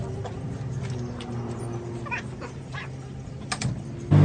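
A few faint squeaks and clicks over a low background hum while a floor jack is worked. Right at the end a vehicle engine cuts in suddenly, loud and idling steadily.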